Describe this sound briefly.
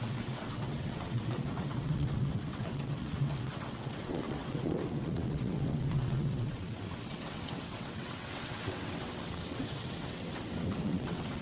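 Rain falling steadily with a constant hiss, while thunder rumbles low.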